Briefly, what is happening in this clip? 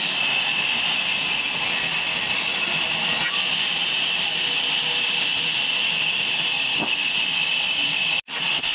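A vertical band saw running while ripping a wide wooden slab, with a steady high-pitched hiss and whine.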